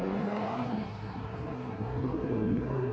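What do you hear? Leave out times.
A car's engine running as it drives past the crossing.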